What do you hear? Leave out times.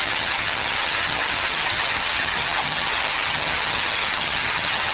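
Spring water spilling over a low rock ledge out of a pool in a small cascade: a steady, even rush of running water.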